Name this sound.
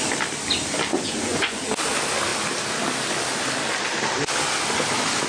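fountain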